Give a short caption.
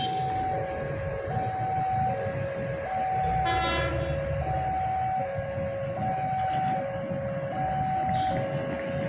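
A level-crossing alarm alternates between two tones.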